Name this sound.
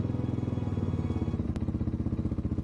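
ATV engine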